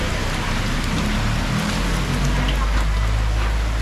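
Hot oil in a commercial deep fryer sizzling steadily as takoyaki balls fry in a wire basket, over a loud, steady low hum.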